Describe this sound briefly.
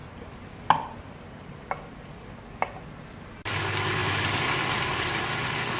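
Sliced red onions sizzling in hot oil in a nonstick frying pan.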